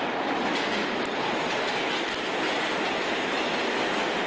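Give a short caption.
New York City subway train (R46 cars) running along the platform in an underground station.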